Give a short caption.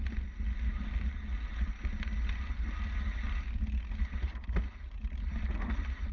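Wind buffeting the camera microphone as a steady low rumble, with the rattle and frequent small knocks of riding fast over a rough dirt trail.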